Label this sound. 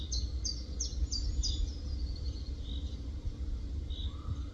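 songbird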